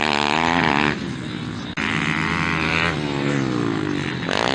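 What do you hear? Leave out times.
Motocross bike engines revving hard on a dirt track, the pitch climbing and dropping as the riders open and shut the throttle through the jumps, in several surges one after another.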